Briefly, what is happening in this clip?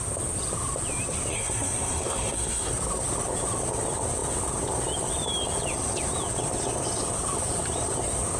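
Outdoor morning ambience with assorted wild birds calling, some of them caw-like, over a steady high hiss and a low rumble.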